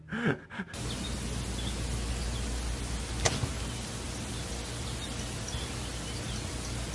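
Woodland wildlife footage playing through laptop speakers: a steady hiss with faint, scattered high chirps, and one sharp click about three seconds in.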